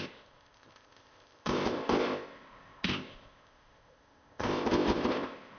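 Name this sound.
fireworks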